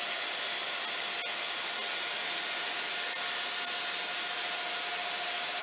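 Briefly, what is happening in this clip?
Hardinge GX-1000 CNC vertical machining centre's spindle running steadily without cutting: an even airy hiss with a steady whine.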